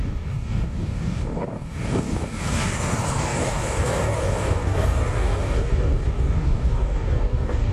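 Airbus A321 jet engines at takeoff thrust as the airliner lifts off and climbs away. The roar swells sharply about two seconds in, and a deep rumble keeps growing louder toward the end.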